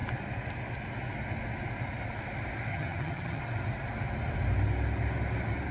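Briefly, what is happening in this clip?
Spartan Metro Star fire engine idling with a steady low diesel rumble.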